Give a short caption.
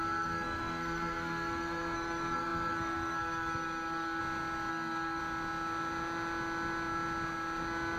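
Electric motor and pusher propeller of a Bixler RC foam plane running at steady cruise throttle in flight, a steady-pitched whine, with wind rumbling on the microphone.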